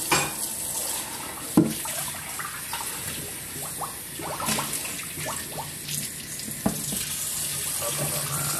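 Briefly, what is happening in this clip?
Dishes and utensils clinking and clattering at a kitchen sink.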